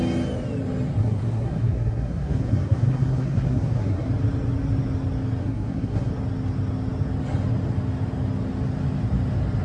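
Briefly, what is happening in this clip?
A bus's diesel engine running at speed, heard from inside the cab with road noise.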